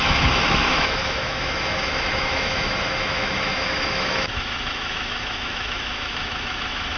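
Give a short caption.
Fire truck engine and pump running steadily, in several spliced segments whose tone changes abruptly.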